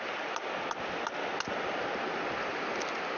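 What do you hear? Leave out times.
A hen's egg tapped against the rim of a steel plate to crack it.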